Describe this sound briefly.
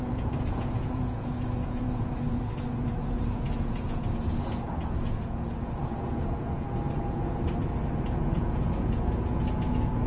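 Articulated 2004 Solaris Urbino II 18 city bus with a ZF Ecomat automatic gearbox running under way, a steady engine drone with a thin whine above it and light rattles.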